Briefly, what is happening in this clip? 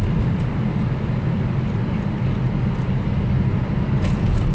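Car noise heard from inside the cabin.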